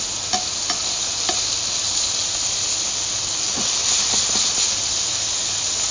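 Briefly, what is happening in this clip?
Strips of beef striploin sizzling steadily as they are quickly seared in a hot frying pan, with a few faint clicks of the utensil against the pan as the meat is turned.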